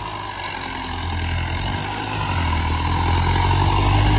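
Mahindra 575 tractor's turbocharged four-cylinder diesel engine pulling a tiller in high second gear, growing steadily louder as it approaches.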